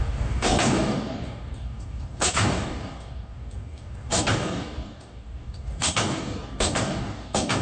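Six suppressed shots from a B&T 9mm carbine fitted with a suppressor, likely firing subsonic rounds: four spaced a couple of seconds apart, then the last three quicker, each shot ringing on in a reverberant indoor range.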